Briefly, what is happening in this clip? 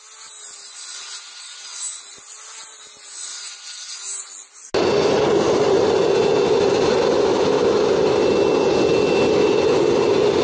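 Angle grinder with a sanding disc running against the steel blade of a bill hook, its motor whine wavering slightly as the disc is pressed and eased over the metal.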